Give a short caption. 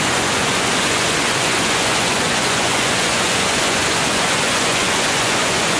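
Steady rush of wind buffeting the microphone of a camera mounted outside, under the belly of a Cessna 205, at runway speeds.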